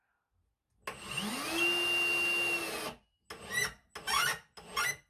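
A power drill's motor spins up, runs steadily for about two seconds and stops, typical of driving a screw to fix cornice. It is followed by several short, rough scraping strokes.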